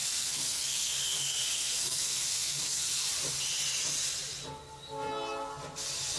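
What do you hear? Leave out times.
Steam locomotive starting away.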